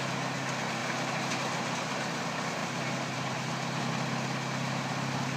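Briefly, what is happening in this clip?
Truck-mounted Eschlböck Biber 84 drum wood chipper running under load, a steady engine drone beneath a continuous rush of wood being chipped and chips blown out of the discharge spout.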